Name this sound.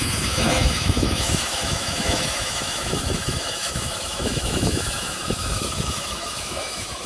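steam locomotive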